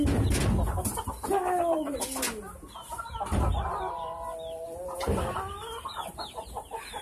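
Chickens clucking and squawking, with several drawn-out calls that slide down in pitch and a few sharp knocks in the first half.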